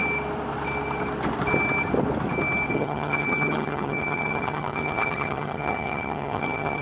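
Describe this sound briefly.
Takeuchi TL140 compact track loader's diesel engine running as it drives on rubber tracks, with occasional knocks.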